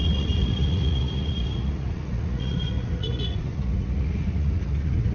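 Steady low background rumble. Over it, a high, steady toot lasts nearly two seconds, then two short toots sound about a second later.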